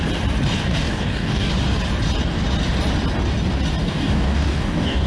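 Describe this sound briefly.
Coal hopper cars of a freight train rolling past, their steel wheels rumbling and clattering steadily over the rails.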